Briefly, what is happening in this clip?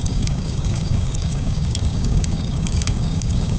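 Fire crackling.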